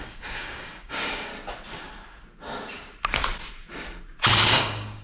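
Airsoft gun fire: a few sharp shots about two and a half seconds in, then a louder rapid burst about four seconds in.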